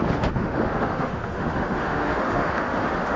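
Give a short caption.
Wind buffeting the microphone of a camera riding on a moving mountain bike, over the constant rattle and crunch of the bike's tyres on a rocky dirt trail, with irregular bumps and jolts throughout.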